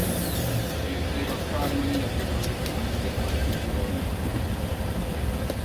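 A motor vehicle engine running at idle, a steady low rumble, with faint voices behind it and a short sharp hiss right at the end.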